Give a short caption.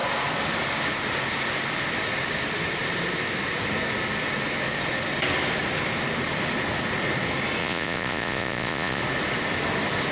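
Steady hum and whine of a hydraulic wheelset press running, with a thin high tone held throughout.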